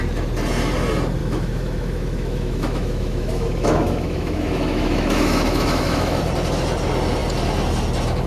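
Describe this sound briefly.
Bus engine running steadily with a low hum.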